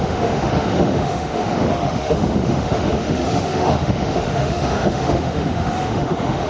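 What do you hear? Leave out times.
A JR East E233-series and E231-series mixed commuter train running along the platform as it slows to stop, with a steady rumble and wheel clatter.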